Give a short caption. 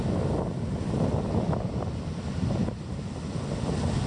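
Wind rumbling on the microphone over a steady wash of water.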